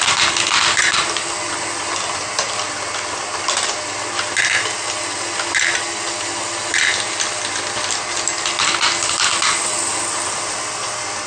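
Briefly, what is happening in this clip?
Plastic Lego balls rolling and clattering on a Lego rocking platform: scattered clicks and ticks, with a few louder bursts of rattling as groups of balls roll across. A Lego motor cranking the platform hums faintly and steadily underneath.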